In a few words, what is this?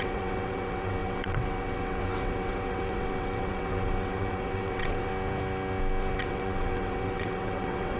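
computer mouse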